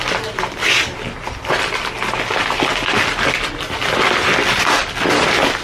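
A thin plastic packaging bag crinkling and rustling as it is pulled open by hand, in irregular bursts with small clicks.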